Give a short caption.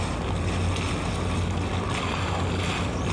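A boat's engine drones steadily and low, over the rush of water and wind on the microphone.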